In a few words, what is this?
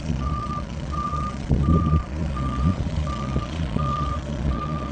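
reversing truck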